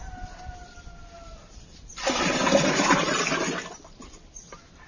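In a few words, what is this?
pouring liquid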